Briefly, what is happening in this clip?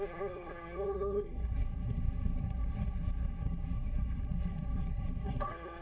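Diesel locomotive horn sounding five blasts, heard from inside the cab.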